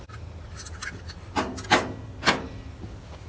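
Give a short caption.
Stainless steel heat tents being set over the burners in a gas grill's firebox: light sheet-metal clinks, knocks and scrapes in several short clusters.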